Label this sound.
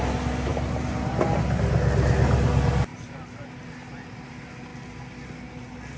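track loader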